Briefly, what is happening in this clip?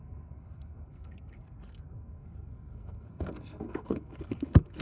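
A caught fish being handled and put into a plastic ice cooler.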